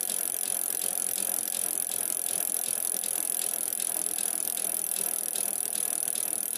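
Socket ratchet wrench clicking in a steady run of quick, even clicks as the 14mm linkage bolt is worked loose.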